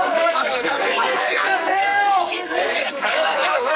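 Several people talking over one another in a heated argument, with no one voice standing out clearly.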